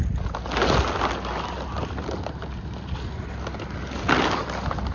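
Engine of a GAZ truck running steadily as the loaded truck drives slowly up, with gusts of wind buffeting the microphone about a second in and again near the end.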